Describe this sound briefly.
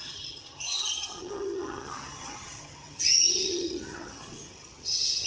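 Canaries giving short high chirps and calls several times.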